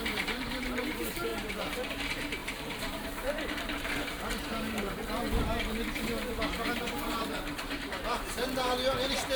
afternoon market ambience, looking for bread and olives. the sound of
thin plastic bags is everywhere.
(PCM D50, OKM2)
Berlin, Germany, 17 December 2013, 15:25